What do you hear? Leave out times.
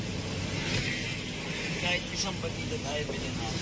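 Steady low rumble of idling and creeping road traffic and vehicle engines.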